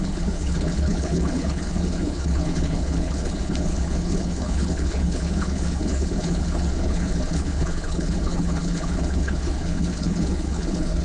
Kimbartiškė, Lithuania. at small dam
some small dam. omni mics placed on the waterline...deep lows comes from the road.